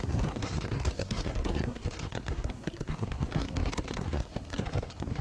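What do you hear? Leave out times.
Wind buffeting hard on the microphone of a camera mounted on a moving motorcycle, over the steady running of the motorcycle's engine.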